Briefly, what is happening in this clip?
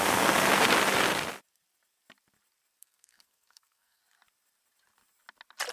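Motorboat running underway, a steady engine hum over water rushing along the aluminium hull.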